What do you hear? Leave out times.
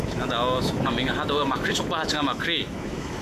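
Steady rumble of wind on the microphone and road noise from a moving vehicle.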